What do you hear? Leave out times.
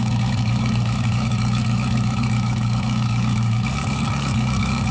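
Zenvo supercar's V8 idling steadily.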